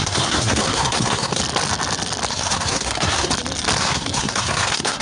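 Scooter rolling along a concrete sidewalk: a loud, continuous gritty rattle and rumble from the wheels over the pavement.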